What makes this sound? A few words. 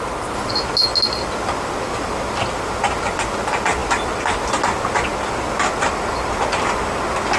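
cat claws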